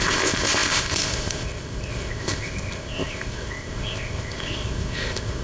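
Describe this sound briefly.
Cordless drill driving screw-in electric-fence insulators into a tree trunk.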